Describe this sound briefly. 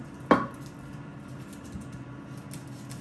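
Kitchen knife chopping a red onion on a cutting board: about a dozen sharp, irregularly spaced knocks of the blade striking the board.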